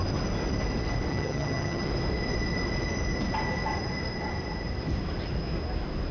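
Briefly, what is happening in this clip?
Subway train running on the rails, a steady rumble under a high, drawn-out wheel squeal.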